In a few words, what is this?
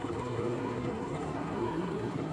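boat engine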